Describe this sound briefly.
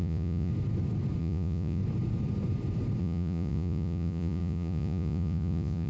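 Steady cabin noise inside a Boeing 777-300ER airliner: a loud, even low rumble from its GE90 engines and the airframe, with a thin steady high tone over it.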